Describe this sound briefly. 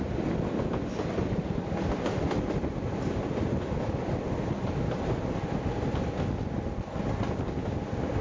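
Class 55 Deltic diesel locomotive's twin Napier Deltic engines working under power, heard from an open coach window behind it, over continuous rail noise with wheels clattering on rail joints.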